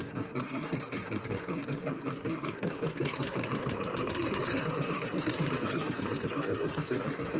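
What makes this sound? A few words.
power tiller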